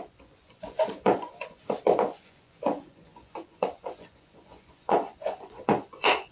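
Irregular light clicks and knocks, a dozen or so, of hands handling an electrical receptacle, screws and tools at a wall box.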